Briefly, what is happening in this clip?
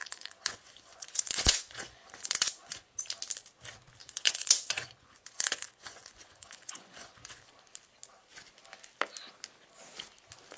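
Slime being squeezed, stretched and pulled apart by hand as a block of clay is worked into it: irregular sticky crackling and tearing, with a few sharp snaps.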